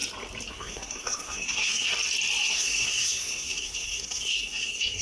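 Eggplant halves frying in hot oil: a steady sizzle, loudest a little after one and a half seconds in.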